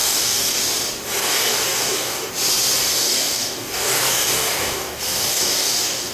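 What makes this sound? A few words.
breathing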